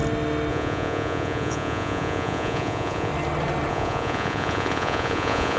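Compact track loader's diesel engine running steadily close by, the machine driving off on its tracks later on.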